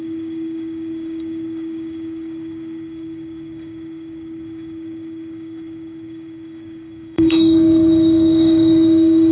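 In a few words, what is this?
healing instrument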